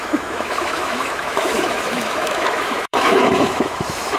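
Shallow river running and splashing around a large iron wok being pushed through the water. The splashing gets louder after a brief dropout about three seconds in.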